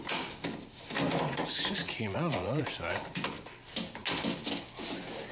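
Vise-grip locking pliers working a stuck screw out of a steel door, giving several sharp metal clicks and scrapes; a man's voice mutters between them.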